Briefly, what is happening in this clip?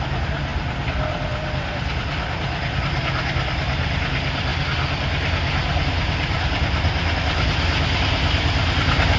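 WDM-3A diesel locomotive approaching with the steady low rumble of its ALCO 251 V16 engine growing louder.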